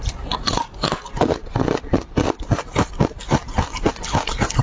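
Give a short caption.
Frost-covered ice chunks being bitten and crunched close to a clip-on microphone: a dense, unbroken run of crackles and snaps as the ice breaks between the teeth.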